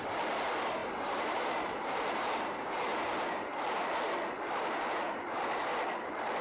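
Train passing at close range on the tracks: loud and steady, with a regular clatter of the wheels about once a second.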